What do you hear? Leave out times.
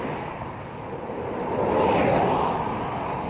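Traffic on a road.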